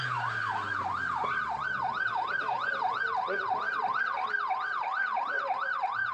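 Police car siren in a fast yelp, its pitch sweeping up and down about three times a second.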